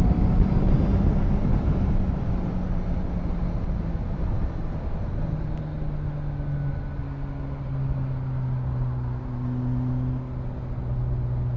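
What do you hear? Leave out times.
Motorcycle engine running at a steady cruise, heard from the rider's helmet camera under heavy wind rumble.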